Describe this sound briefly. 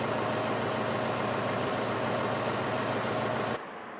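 Bugatti Type 49's straight-eight engine running at a steady idle.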